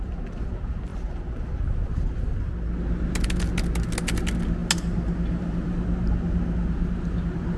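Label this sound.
engine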